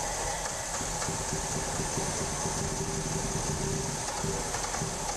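Water-soaked Nissan four-cylinder petrol engine running roughly and unevenly, barely keeping going. It runs very poorly after being sprayed while running; a wetted sensor is suspected.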